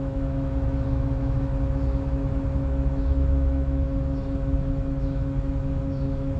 Ptuj, Slovenia - air-conditioning fan
air-conditioning fan on the outside of a building on a pedestrian walkway in ptuj
19 June 2012